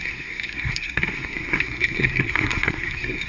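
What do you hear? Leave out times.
Underwater sound of a scuba diver breathing through a regulator.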